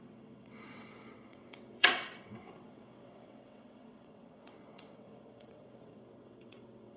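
Small metal clicks from a pin-tumbler lock and the tools taking it apart: one sharp click about one and a half seconds in, then a few lighter ticks, over a steady low hum.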